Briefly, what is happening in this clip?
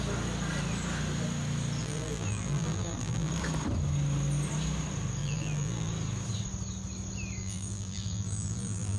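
Large moth vibrating its wings on a wooden floor.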